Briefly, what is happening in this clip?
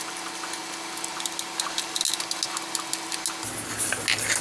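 Light clicks and taps of a screwdriver and small metal parts as a solenoid coil and its bracket are fitted onto a pinball flipper's metal base plate.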